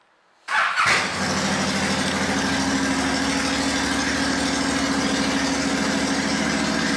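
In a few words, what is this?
motorcycle engine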